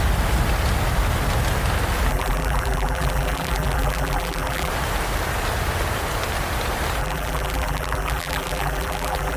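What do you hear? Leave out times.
Heavy rain falling steadily.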